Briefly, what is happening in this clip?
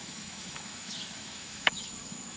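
Outdoor rural ambience: a steady high insect drone.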